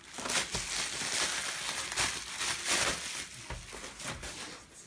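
Plastic bubble wrap crinkling and rustling as it is pulled off a cardboard box, with one sharper crackle about three seconds in. The rustling dies away near the end.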